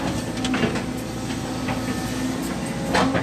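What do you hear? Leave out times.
Excavator engine and hydraulics running steadily, heard from inside the operator's cab.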